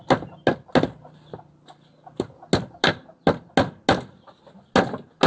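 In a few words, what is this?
knocking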